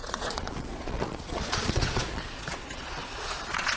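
Scattered light knocks and clicks of unboxed tool parts and packaging being moved about on a workbench, the loudest knock about two seconds in.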